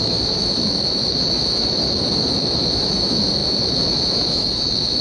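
Night rainforest ambience: a steady, high-pitched insect chorus over a dense, even lower hum.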